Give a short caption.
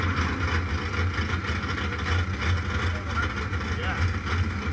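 Motorcycle engine idling steadily with an even low hum and no revving.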